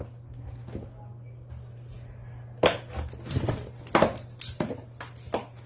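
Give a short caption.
Kitten batting at and clambering over a cardboard box toy.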